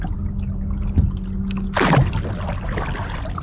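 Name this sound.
kayak paddle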